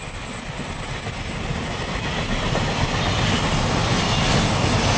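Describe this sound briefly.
Long container freight train passing close by.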